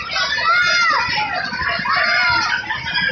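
Riders on a spinning fairground ride letting out high, rising-and-falling whoops and squeals, several of them, about one every second.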